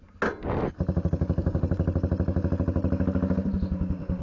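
Royal Enfield single-cylinder motorcycle engine running at low revs with a rapid, even thump, cutting in abruptly about a second in after a brief noise.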